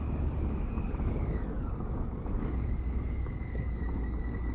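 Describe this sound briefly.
Triumph Tiger 800's three-cylinder engine running as the motorcycle rides down a gravel track, over a steady rush of wind and tyre noise.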